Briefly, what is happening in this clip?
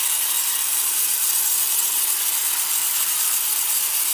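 Large band sawmill ripping a log lengthwise: a steady, loud hiss and rasp of the blade through the wood.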